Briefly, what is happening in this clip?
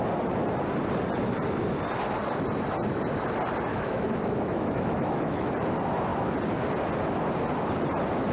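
Steady, dense rushing of wind on the microphone, with no breaks or sudden sounds.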